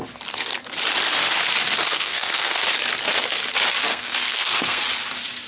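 Plastic wrappers of Donruss basketball hobby packs crinkling and tearing as the packs are ripped open by hand. It is a busy run of rustling from about a second in that thins out near the end.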